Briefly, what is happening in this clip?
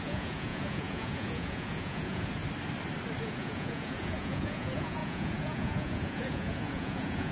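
Glen Ellis Falls, a waterfall pouring down a rock cleft into a plunge pool: a steady, unbroken rush of falling water.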